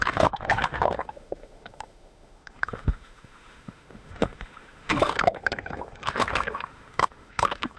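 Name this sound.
sea water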